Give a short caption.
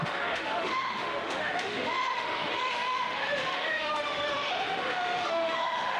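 Many voices talking at once in a gymnasium, with a basketball bouncing on the hardwood floor now and then.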